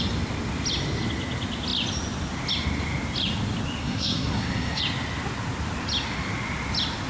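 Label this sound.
bird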